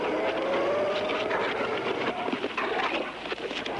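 Truck engine running, its pitch rising slowly as it pulls away, with short sharp knocks over it.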